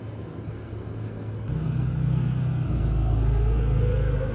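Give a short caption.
Low rumble and hiss of outdoor air and stream noise.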